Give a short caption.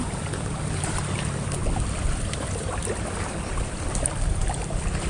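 Shallow water lapping and trickling at the shoreline, a faint steady wash.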